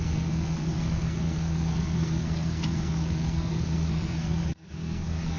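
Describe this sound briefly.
Doughnuts deep-frying in a commercial fryer: hot oil sizzling under a steady low machine hum.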